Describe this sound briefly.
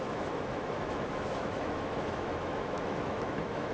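New York City subway train running through a tunnel, heard from inside the front car: a steady, loud rumble of wheels on rails with scattered sharp clicks.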